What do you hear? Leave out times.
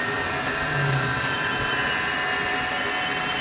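Crankshaft grinding machine running with a steady mechanical hum and whine.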